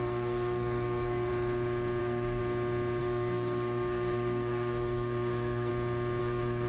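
Neon bombarding transformer humming steadily under load as it drives an arc through the glass tube to heat the electrodes. A constant electrical hum with a strong buzzing overtone and a faint hiss.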